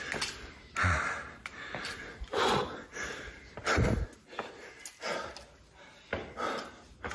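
A person breathing hard and out of breath from climbing a long flight of stairs, heavy puffs roughly once a second, with one louder puff about three and a half seconds in.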